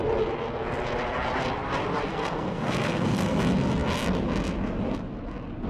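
Eurofighter Typhoon's twin jet engines at full power with afterburners lit as it climbs away overhead: a loud, continuous jet roar with crackling, loudest about three to four seconds in.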